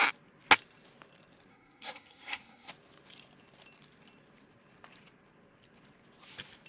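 A zip-around wallet being handled, with small metal clinks from its zip pull and contents: one sharp click under a second in, then three lighter taps a little later, then faint rustling.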